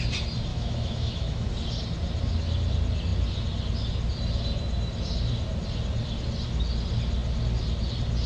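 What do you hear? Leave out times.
Natural outdoor ambience: a steady low hum under a continual scatter of faint, high, short chirps, with a couple of brief sharper chirps or clicks.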